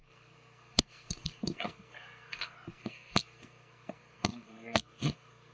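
Handling noise: a dozen or so irregular sharp clicks and light knocks, over a faint steady hum.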